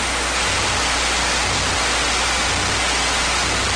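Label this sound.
computer fan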